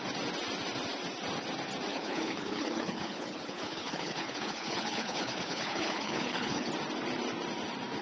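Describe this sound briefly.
Go-kart engines running around an indoor kart track, a steady din that carries on without a break.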